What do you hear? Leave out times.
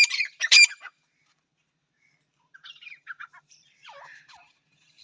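Grey francolin (teetar) calling.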